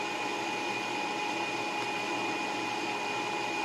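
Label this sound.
fan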